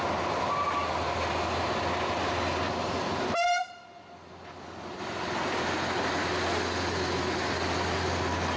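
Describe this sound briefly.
Track-maintenance rail vehicle hauling two ballast hopper wagons past: engine drone and wheels clacking on the rails.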